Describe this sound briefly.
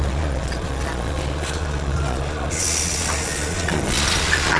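Paris Métro line 13 train heard from inside the car: a steady low running hum as it pulls into the station.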